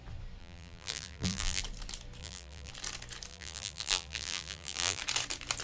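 Foil wrapper of a Panini Donruss basketball card pack crinkling as it is picked up and torn open. It comes in irregular bursts of crinkling that start about half a second in and come thickest near the middle and near the end.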